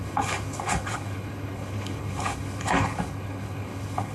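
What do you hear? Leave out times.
Chef's knife cutting through a crispy breaded fried pork chop and knocking down on the cutting board: several sharp chops.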